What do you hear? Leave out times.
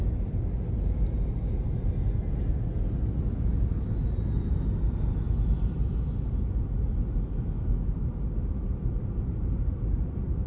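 Road and engine noise heard inside a car's cabin while driving at a steady speed: a steady low rumble.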